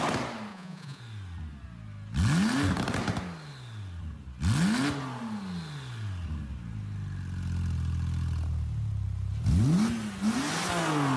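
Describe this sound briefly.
Porsche 991.2 Carrera S twin-turbo flat-six on a decat valved exhaust, blipped from idle about a dozen times in quick groups, popping and crackling as the revs drop back.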